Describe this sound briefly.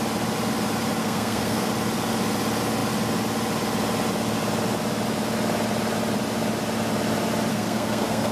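Light airplane's piston engine and propeller heard from inside the cockpit, running steadily on final approach.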